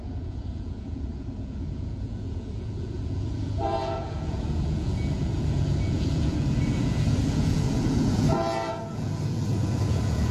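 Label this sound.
train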